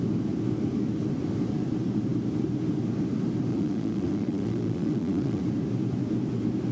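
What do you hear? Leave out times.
Steady cabin noise inside a Boeing 757-200 airliner in flight: the jet engines' drone and rushing airflow, heaviest in the low range.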